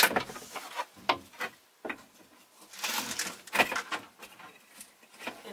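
A vintage RV's back window being unlatched and pushed open on its hinge: a string of separate knocks, clicks and short scraping rattles from the window frame.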